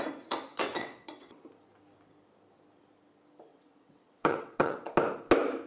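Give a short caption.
Claw hammer striking a steel chisel set into a wooden window jamb, prying the parting strip out of its groove. Three bursts of sharp blows, each ringing briefly.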